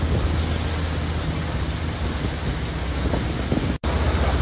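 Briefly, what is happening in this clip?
Motorboat under way at speed: a steady low engine drone under heavy wind buffeting on the microphone and rushing water.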